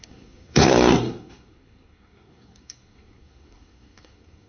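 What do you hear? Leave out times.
Upholstery button-setting tool firing into the tufts of a velvet Chester backrest.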